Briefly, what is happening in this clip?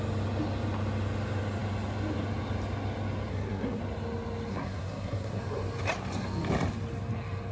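Hitachi ZX210LC long-reach excavator's diesel engine and hydraulics running steadily under working load.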